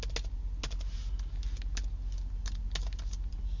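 Computer keyboard keys clicking in short, irregular keystrokes as a word is typed, over a steady, loud low hum.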